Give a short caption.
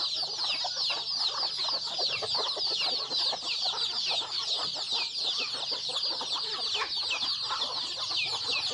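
A flock of chickens calling all at once: a steady, dense chorus of many high overlapping peeps, with lower clucks mixed in.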